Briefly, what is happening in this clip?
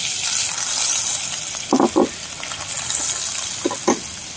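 Butter melting and sizzling in a hot nonstick pan, the hiss slowly fading. A few light clicks.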